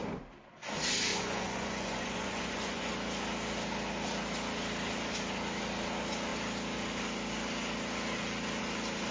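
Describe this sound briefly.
Electric pressure-washer pump running with the hiss of water spraying into a mini-split heat pump's indoor fan wheel and coil.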